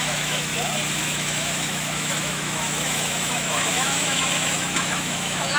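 A fire engine's pump motor running steadily, feeding a hose jet onto a house fire, under a steady rushing noise with a crowd's voices mixed in.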